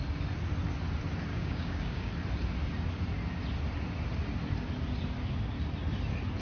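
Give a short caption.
Steady low rumble of city traffic, with faint, scattered bird chirps over it.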